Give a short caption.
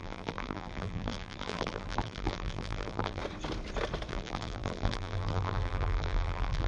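Downhill mountain bike descending a rough trail: a dense, steady clatter of the bike rattling over the ground, full of sharp knocks.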